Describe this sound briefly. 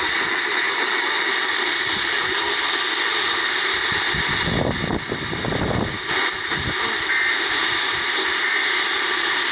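AM radio reception with no programme: steady static and hiss, with a few low rumbles.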